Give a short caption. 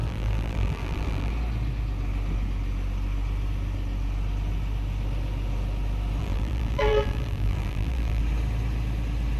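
Diesel engine of a Mercedes-Benz road-rail truck running steadily with a deep rumble.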